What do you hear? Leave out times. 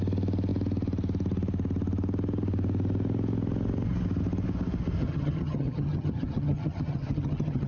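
Motorcycle engines running steadily as the bikes ride along a road.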